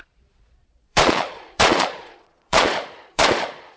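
Four pistol shots fired as two quick pairs, about half a second apart within each pair and about a second between the pairs: a timed two-shots-on-each-target drill.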